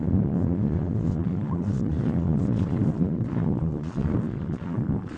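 Strong wind buffeting the microphone: a loud, low rumble that swells and dips.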